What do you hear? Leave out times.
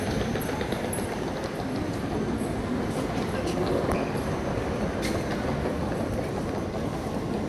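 Steady hum of a busy airport terminal hall, with indistinct voices murmuring through it and a few faint clicks.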